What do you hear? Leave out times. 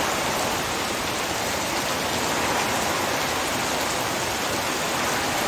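Heavy rain falling in a steady downpour, a dense, even hiss of drops.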